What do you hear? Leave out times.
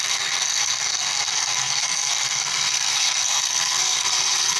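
Mini milling machine with a 1/8 inch end mill cutting a slot in aluminum.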